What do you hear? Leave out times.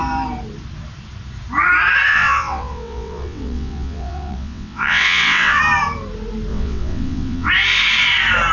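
Two cats yowling at each other in a face-to-face standoff.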